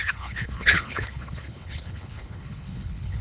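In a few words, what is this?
puppy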